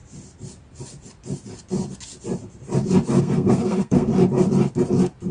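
Ballpoint pen scratching on drawing paper in repeated sketching strokes, faint at first and denser and louder from about two and a half seconds in.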